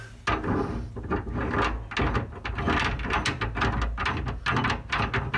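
Rapid, irregular metal clicking and scraping of an Allen wrench turning a bolt in a Hi-Lift jack bed-rail mount, snugging it up.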